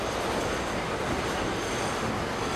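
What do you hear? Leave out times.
Budd R32 subway train entering the station, its wheels running loudly over the track.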